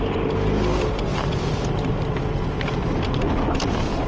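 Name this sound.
chatter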